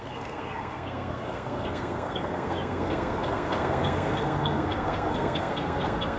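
A bird calls in a run of short, sharp chirps that come faster toward the end, over a low, steady hum of boat engines.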